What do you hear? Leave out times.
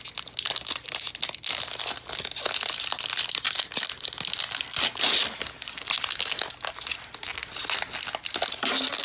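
Foil wrapper of a 2021 Score football card pack being torn open and crinkled by hand.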